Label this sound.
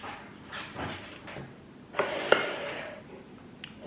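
chopsticks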